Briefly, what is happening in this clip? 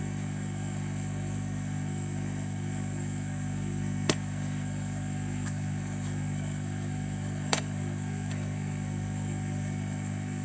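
Steady electrical hum with a faint constant high whine, broken by a few short sharp clicks.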